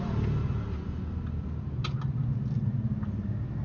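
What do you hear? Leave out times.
Steady low rumble of road traffic, slowly rising and falling.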